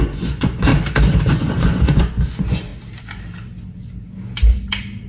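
Plastic clicking and rattling as the lid is screwed onto a small portable USB blender bottle with fruit inside, then two sharp knocks as the bottle is handled near the end.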